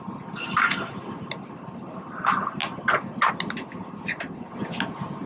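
Low, even rumble inside a city bus, with scattered clicks and knocks, a few sharp ones about half a second in and between one and a half and three and a half seconds in.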